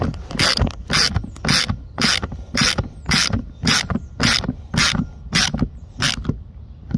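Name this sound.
ratchet wrench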